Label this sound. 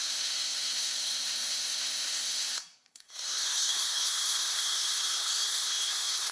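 electric drill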